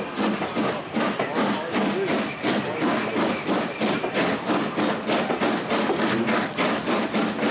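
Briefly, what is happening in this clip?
Urie S15 4-6-0 steam locomotive No. 506 coming in with steam hissing.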